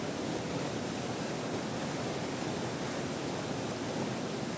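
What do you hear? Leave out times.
Rushing whitewater of river rapids: a steady, even rush of water with no breaks.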